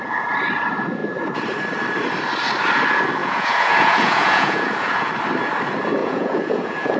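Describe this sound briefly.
AS365 Dauphin twin-turbine helicopter running on the ground with its rotors turning.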